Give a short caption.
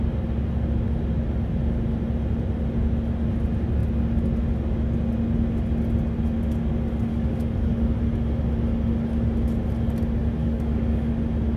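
Cabin noise of an Airbus A319-132 in its climb, heard beside its IAE V2500 turbofan engine: a steady, unchanging drone with a deep rumble and a constant hum.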